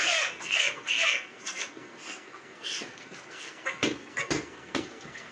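Chickens squawking in alarm while being caught by hand, then a quick run of sharp wing flaps and knocks about three and a half seconds in.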